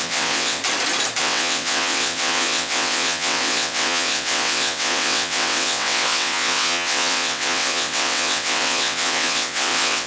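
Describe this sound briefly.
A 19th-century type-casting machine running and casting metal type.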